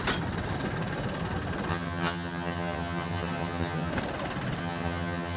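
Battambang bamboo train (norry) running along the rails: a steady drone and clatter from its small engine and bogie wheels, with a thin steady whine. Three sharp clacks come about two seconds apart as the wheels hit rail joints.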